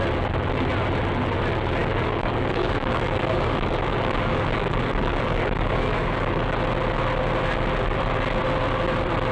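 Steady engine and road drone heard inside the cab of a vehicle cruising at motorway speed, with a faint steady whine running alongside.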